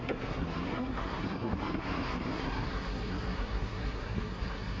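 Steady city street traffic heard from a moving bicycle, with wind rumbling on the microphone. A faint steady hum joins about three seconds in.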